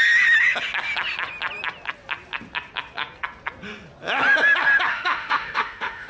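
A man laughing hard: a drawn-out high opening cry, then a rapid run of 'ha' pulses, a short break, and a second bout of laughter.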